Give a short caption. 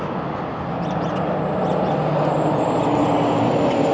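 Street traffic.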